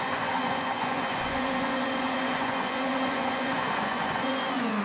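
Philips countertop blender running at full speed, blending a jar of mixed foods into a drink. Near the end the motor's pitch falls as it is switched off and spins down.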